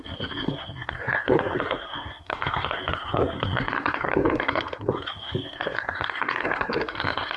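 Fireworks going off: rapid pops and bangs throughout, with a high steady whistle sounding over them several times.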